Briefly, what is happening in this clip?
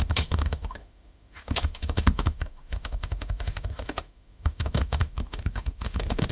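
Fast touch-typing on a Jelly Comb KE68 ergonomic keyboard's membrane keys: a dense run of key clicks in bursts, with brief pauses between them.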